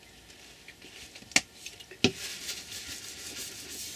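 Hands rubbing and smoothing glued paper flat, a dry papery swishing, broken near the middle by two sharp taps a little over half a second apart.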